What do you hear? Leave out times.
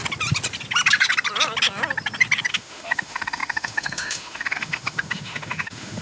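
Silkie chickens squawking in alarm as they are chased and grabbed, in bursts.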